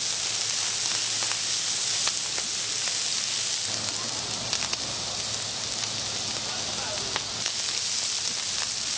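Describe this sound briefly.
Chicken and chicken-heart skewers sizzling on a hot flat griddle: a steady hiss of frying, with a few light clicks.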